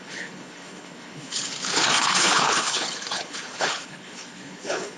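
Gloved hands kneading flour-dusted dough on a sheet of aluminum foil. A noisy stretch of handling starts about one and a half seconds in and lasts about two seconds, followed by two short bursts.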